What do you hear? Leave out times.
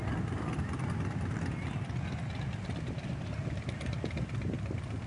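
Engines of a large pack of motorcycles running together in a steady low rumble as the group rides off.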